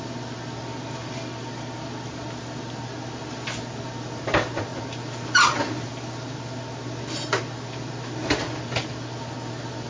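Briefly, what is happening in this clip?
A steady low machine hum, with scattered short clicks and crinkles as a plastic package of jalapeños is opened and a jalapeño is sliced with a small knife.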